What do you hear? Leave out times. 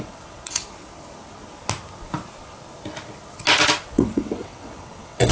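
Plastic K'nex pieces clicking and snapping together by hand: scattered light clicks.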